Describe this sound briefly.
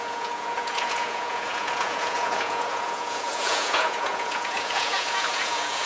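Chairlift station machinery running, a steady whine over a hiss.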